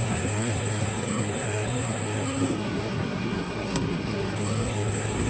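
Motorcycle engine running steadily with a low hum, under a high-pitched buzz that drops out for about two seconds in the middle.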